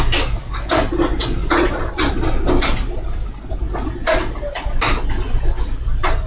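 Irregular small clicks and taps of a hand screwdriver and fingers working on a model bus while small screws are driven into its ceiling assembly, with one sharper click about four and a half seconds in.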